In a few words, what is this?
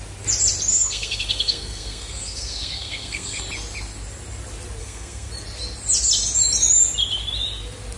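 songbird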